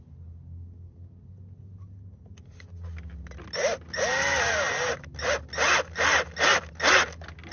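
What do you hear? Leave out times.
Cordless drill drilling out a rivet in a metal door hinge: first a string of short trigger pulses.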